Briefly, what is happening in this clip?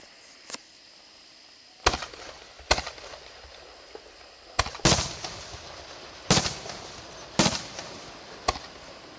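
Fireworks going off: about a dozen sharp bangs.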